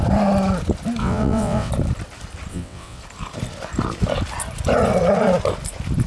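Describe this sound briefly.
Several dogs playing together and vocalising in short calls.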